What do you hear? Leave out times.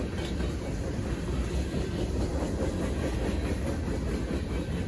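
Freight cars (tank cars, a boxcar and covered hoppers) rolling past at speed: a steady low rumble with the clickety-clack of steel wheels over the rail joints.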